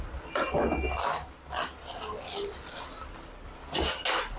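Unboxing handling noise: plastic packaging rustling, with several sharp knocks and clinks of metal fittings and light parts against a wooden table.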